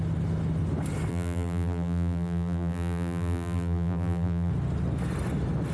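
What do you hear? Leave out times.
1992 Harley-Davidson Heritage Softail Classic's air-cooled 1340 cc Evolution V-twin running steadily under way.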